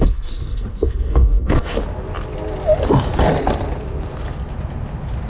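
Several separate knocks and thuds of things being handled, the loudest about one and a half seconds in and again about three seconds in.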